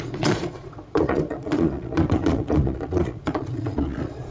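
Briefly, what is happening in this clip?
Handling noise from a plastic boombox being moved and its metal carrying handle worked.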